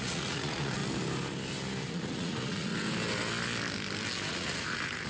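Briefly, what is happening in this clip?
Several motocross bikes' engines running hard together on the track.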